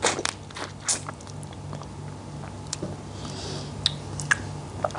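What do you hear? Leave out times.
Close-up eating sounds of a person biting into a roe-filled crab in fish sauce: crunching and cracking of the shell with wet sucking at the meat and roe.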